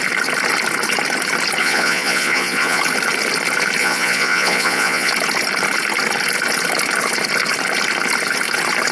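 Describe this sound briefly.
Small stream's water running steadily: a continuous bright rush and hiss with little low rumble.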